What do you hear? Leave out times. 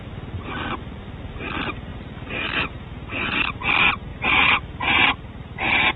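Barn owls giving a run of about ten hissing calls.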